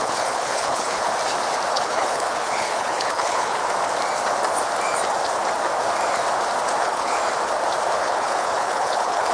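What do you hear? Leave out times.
Footsteps walking on a hard path, a scatter of faint clicks over a steady hiss.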